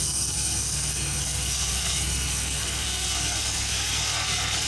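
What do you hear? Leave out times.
Airbrush spraying paint in a steady hiss.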